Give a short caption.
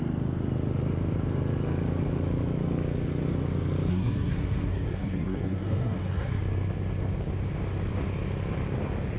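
Honda Click 125i scooter's single-cylinder engine running steadily under load, climbing a steep hill with a passenger aboard. The engine note swells and eases a little with the throttle, over road and wind noise.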